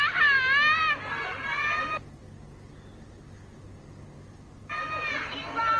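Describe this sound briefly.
High-pitched, excited voices whose pitch sweeps up and down, with no words made out.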